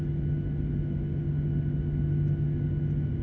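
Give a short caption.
Airliner cabin noise while taxiing: a steady drone of the aircraft engines and cabin air.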